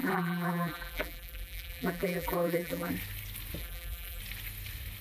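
Boiled potato wedges frying in melted butter in a nonstick pan, sizzling steadily while a wooden spatula stirs and scrapes them, with a few light clicks of the spatula against the pan. Short murmurs of a voice come about half a second in and again around two to three seconds in.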